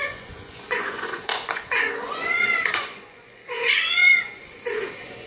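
Cats meowing, played over a television: several drawn-out meows that rise and fall in pitch, the clearest at the start, in the middle and a little past the middle.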